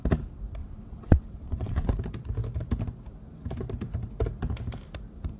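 Typing on a computer keyboard: an uneven run of key clicks, with one harder keystroke about a second in.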